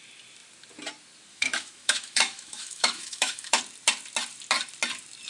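Metal spatula scraping and stirring tempering spices (mustard seeds and lentils) frying in hot oil in a metal kadai, with a light sizzle. Sharp strokes come about three a second from about one and a half seconds in.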